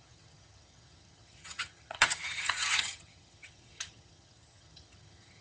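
Hard plastic blister packs being handled and set down on a wooden table: a few light clicks, a short plastic clatter about two seconds in, then a couple of single clicks.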